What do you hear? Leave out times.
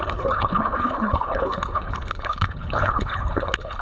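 Muffled underwater water noise, with water gurgling and sloshing around a GoPro in its waterproof housing as it moves through shallow seawater. The noise is continuous.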